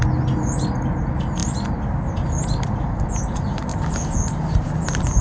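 Small birds chirping, many short high chirps one after another, over a steady low wind rumble on the microphone.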